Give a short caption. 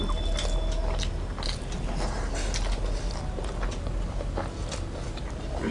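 Close-miked chewing and wet mouth sounds of people eating rice and curry by hand, with scattered sharp smacks and clicks.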